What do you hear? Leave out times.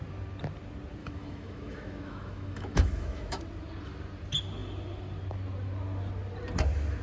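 Sheet-metal doors of a silent generator set's soundproof enclosure being unlatched and swung open: four sharp metallic clacks.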